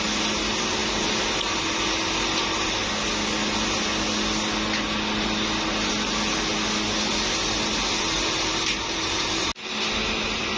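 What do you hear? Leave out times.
A steady machine drone with a low hum, an electric motor running continuously.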